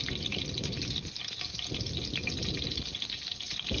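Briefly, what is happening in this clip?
Hot oil sizzling steadily in a blackened wok over a wood fire, with a metal ladle stirring in it in a few short spells.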